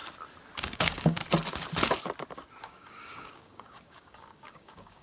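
Foil snack wrapper crinkled and crumpled close to the microphone: a dense run of sharp crackles starting about a second in and lasting around a second and a half, then fainter rustling.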